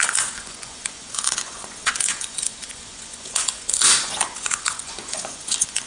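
Shattered back glass of an iPhone 13 being pried off under its plastic film: scattered small cracks, clicks and crinkles, with one sharp snap about three and a half seconds in.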